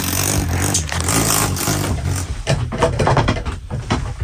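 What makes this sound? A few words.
handling noise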